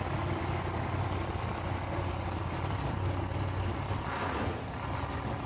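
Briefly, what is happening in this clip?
Monster truck engine idling steadily with a low, even rumble.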